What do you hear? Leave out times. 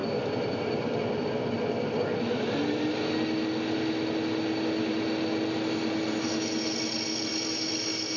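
Small bandsaw switched on.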